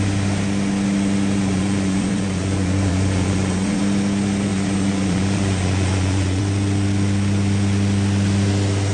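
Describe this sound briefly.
Light propeller aircraft's engine droning steadily, heard inside the cabin.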